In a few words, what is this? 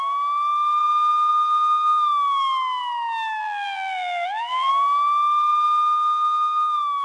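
siren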